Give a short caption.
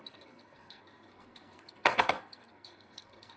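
Stiff black paper being handled and folded on a tabletop.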